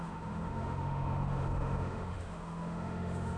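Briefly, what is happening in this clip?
Can-Am Defender HD10 side-by-side's V-twin engine under hard throttle, driving through deep snow.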